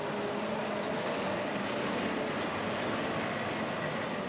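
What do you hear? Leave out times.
Volvo D13 12.8-litre diesel in a day cab tractor running as the truck drives around, its engine note rising and falling several times as it accelerates and slows.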